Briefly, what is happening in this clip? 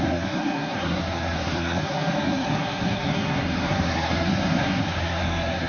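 Sonalika DI-50 RX Supreme tractor's diesel engine running steadily under load while it pulls a rotary tiller through wet paddy mud.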